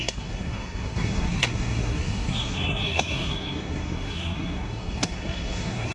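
Street traffic rumble with a few sharp clicks and some brief high-pitched tones in the middle. The sound cuts off abruptly about six seconds in.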